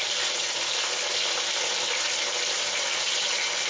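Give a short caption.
Thin cornstarch-coated chicken slices frying in hot oil in a wok.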